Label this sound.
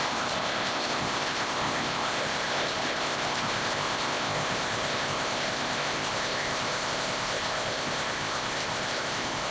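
rain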